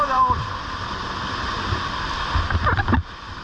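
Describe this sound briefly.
Steady rush of a fast, swollen mountain stream through a narrow rock canyon.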